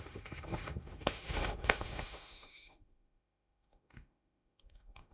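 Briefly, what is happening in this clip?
A large folded paper poster rustling and crackling as it is unfolded and handled.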